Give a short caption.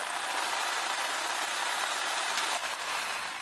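Small electric chainsaw cutting brush.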